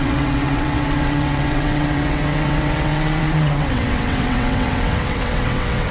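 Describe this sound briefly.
1994 Lexus SC300's 2JZ inline-six engine running hard on track.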